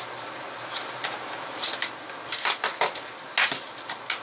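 Handling of a thick leather knife sheath and its dangler strap on a wooden tabletop: scattered rustles and sharp little clicks as the straps are worked loose, pulled free and set down.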